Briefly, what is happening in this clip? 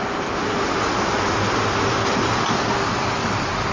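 Warsaw tram running on its rails: a steady rumble of wheels and track with a traction-motor whine.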